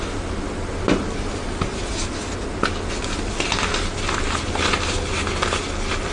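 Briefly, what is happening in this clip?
Dry, crumbly grey lumps crushed between the fingers over a bed of fine powder: scattered soft crackles and crunches with a few sharper snaps.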